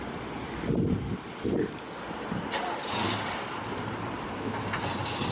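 Cars running at the roadside: another car drives past, with two short louder surges about a half and one and a half seconds in. From about halfway, a classic Ford Mustang's engine is started and settles into a steady low idle.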